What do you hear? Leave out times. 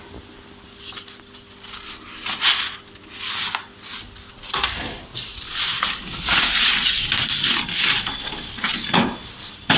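Paper rustling and crinkling in a string of irregular bursts as a folded sheet is handled and pushed into the slot of a metal mailbox.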